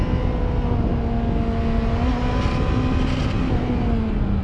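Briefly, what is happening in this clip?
Motorcycle engine running at steady, fairly high revs while riding.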